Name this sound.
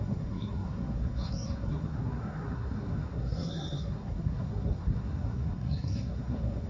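bird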